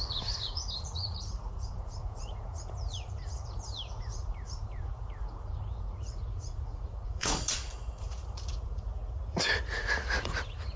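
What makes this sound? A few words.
bow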